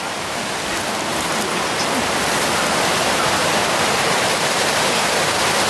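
Rushing water of a rocky stream cascading over stones, a steady even rush that grows gradually louder.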